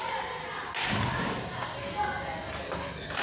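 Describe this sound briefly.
Replacement Acer laptop keyboard being pressed down into its bay, its plastic clips snapping into place with sharp clicks.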